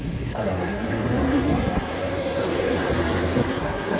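Motor vehicle running with a steady road and wind rumble, and a steady pitched drone for about two seconds in the middle.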